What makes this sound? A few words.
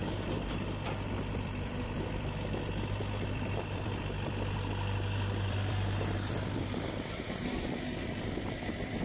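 diesel engine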